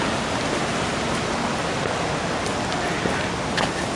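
Steady rushing noise of a strong wind, with a couple of faint clicks.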